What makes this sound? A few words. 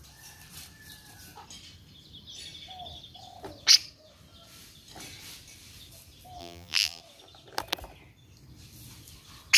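bulbul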